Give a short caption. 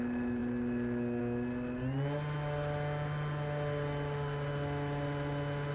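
Electric motor and propeller of a model airplane running in flight.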